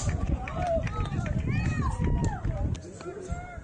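Several voices shouting short calls back and forth, one after another, over a low rumble. The calls thin out and the sound grows quieter near the end.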